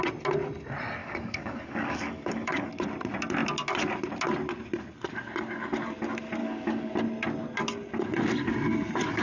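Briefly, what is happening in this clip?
A metal utensil stirring thick cooked spaghetti in a metal pot, clicking and scraping against the pot in quick irregular strokes, over a steady low hum.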